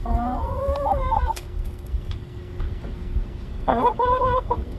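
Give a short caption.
Hens clucking while feeding at the trough.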